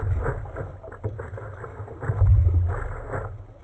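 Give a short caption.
Water splashing and sloshing against the hull of a small paddled craft as a double-bladed paddle dips on alternate sides, with wind buffeting the microphone.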